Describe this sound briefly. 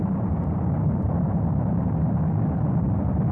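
Football stadium crowd noise, a steady mass of voices and cheering that slowly swells as a goal is scored and celebrated.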